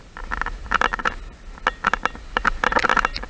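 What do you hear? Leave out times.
Hiking boots crunching and scraping in firm snow during a descent, as irregular clusters of crunches with short quieter gaps.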